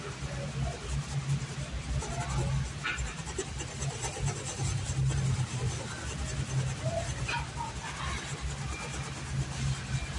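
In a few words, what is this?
paintbrush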